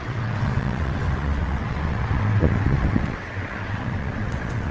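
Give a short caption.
Steady highway traffic noise, with the low hum of a vehicle engine running close by.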